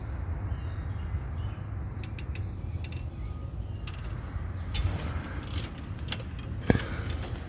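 Footsteps on dry leaf litter and twigs, with scattered irregular clicks and crackles and one sharp snap about six and a half seconds in, over a low steady rumble.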